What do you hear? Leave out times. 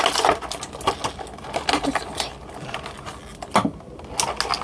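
Small plastic toys and packaging being handled.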